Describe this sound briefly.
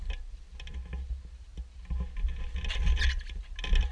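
Stihl chainsaw running over a steady low rumble.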